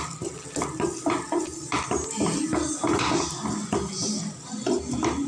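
Spatula stirring and scraping chopped onion, ginger and garlic in sauce around a nonstick frying pan: a quick, irregular run of scrapes and knocks against the pan.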